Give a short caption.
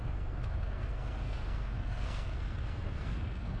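Fishing boat's engine running at cruising speed, with wake spray and wind buffeting the microphone.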